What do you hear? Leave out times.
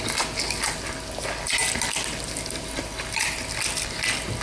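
Close-up eating sounds: wooden chopsticks clicking and scraping against a ceramic bowl again and again, with chewing.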